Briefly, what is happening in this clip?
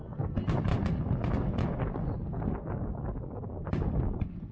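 Japanese aerial firework shells bursting in quick succession.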